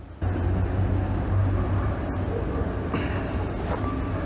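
Steady high-pitched insect chorus with a faint regular ticking, about three ticks a second, over a low rumble, starting abruptly about half a second in. A single knock near the end.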